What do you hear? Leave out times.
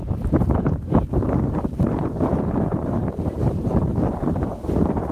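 Wind buffeting a phone's microphone on a moving boat: a loud low rumble broken by frequent gusty thumps.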